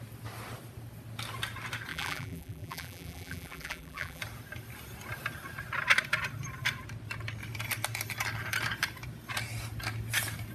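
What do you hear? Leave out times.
Hard plastic toy playset parts being handled: scattered light clicks and knocks.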